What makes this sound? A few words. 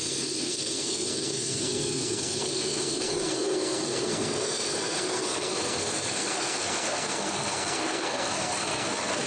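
steam locomotive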